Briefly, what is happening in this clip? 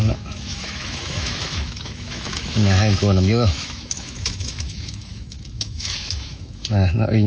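Scattered sharp clicks and crackles of twigs, dead leaves and wet mud being handled among mangrove roots while a crab burrow is dug open.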